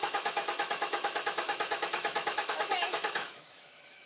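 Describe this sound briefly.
Mazda 3 four-cylinder engine cranked over on its starter without firing, with a fast, even pulse from the cylinders' compression strokes.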